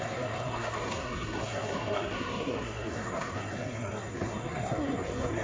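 John Deere 5045D 45 hp tractor running a tractor-mounted Panesar mini combine harvester at work: a steady engine drone mixed with the even rushing noise of the threshing machinery.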